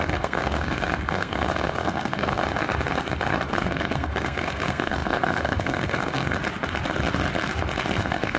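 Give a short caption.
A long string of firecrackers hung from a pole going off continuously: a dense rattle of rapid bangs that keeps up without a break.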